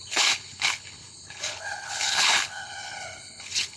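Coconut husk ripping and cracking in short sharp bursts as it is levered apart on a pointed husking spike. A rooster crows once in the middle, one long call of about two seconds.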